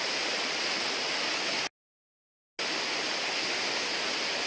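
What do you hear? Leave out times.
Whitewater pouring over a river ledge.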